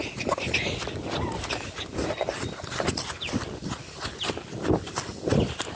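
Footsteps of someone hurrying across grass, a run of soft, irregular steps with rustling, with a couple of louder steps near the end.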